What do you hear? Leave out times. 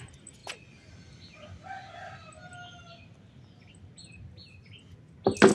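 A kitten pouncing on a feather wand toy by a sisal scratching post: faint scattered clicks and rustles.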